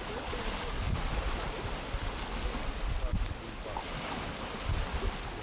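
Small sea waves lapping and washing up on a sandy, stony shore, a steady rushing wash with a few low thumps.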